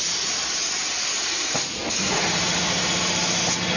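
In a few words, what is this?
spray gun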